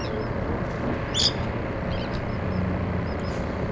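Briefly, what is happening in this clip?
Steady outdoor background noise of wind and water on an open pier.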